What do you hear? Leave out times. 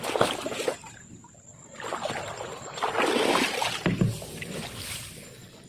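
Grass rustling and water sloshing as a hand net is pushed through waterside grass into shallow water. The sound comes in bursts.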